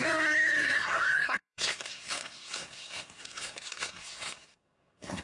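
A loud scream-like cry that stops abruptly, followed by a stack of paper banknotes being thumbed through by hand, a fast irregular run of crisp flicks and rustles.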